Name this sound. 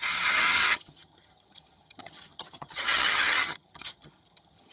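cordless drill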